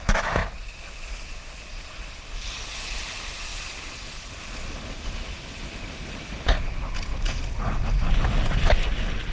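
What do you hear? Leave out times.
Wind buffeting an action camera's microphone on a riding kiteboarder, with water slapping and spraying off the board.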